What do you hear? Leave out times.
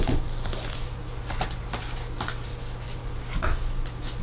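Photocards being handled and sorted by hand: scattered light clicks and rustles as cards are picked up and set down.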